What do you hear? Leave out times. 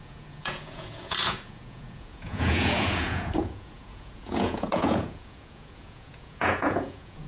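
Small parts of a die-cast scale model car being handled and taken apart: scattered plastic clicks and knocks.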